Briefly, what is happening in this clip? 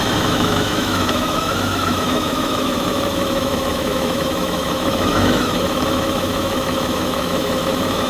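Ride noise from a Honda Gold Wing GL1800 touring motorcycle cruising steadily: its flat-six engine running under road and wind noise, with a faint wavering whine.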